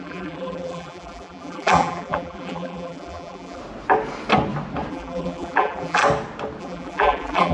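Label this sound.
metal parts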